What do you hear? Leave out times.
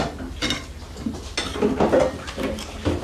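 Household handling sounds in a small room.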